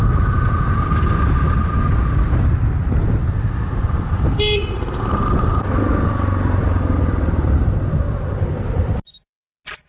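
Steady riding noise from a Yamaha XTZ 250 single-cylinder motorcycle, engine and wind together. A vehicle horn toots once, briefly, about four and a half seconds in. The sound cuts off abruptly near the end, leaving silence broken by a few short clicks.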